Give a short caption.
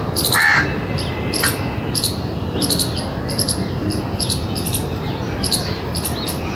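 Crows cawing: a quick run of short, harsh caws.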